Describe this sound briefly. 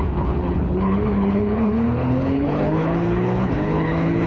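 Porsche 997 R-GT's flat-six race engine heard from inside the cockpit, running hard and rising and falling in pitch again and again as the car accelerates, shifts gears and brakes between corners.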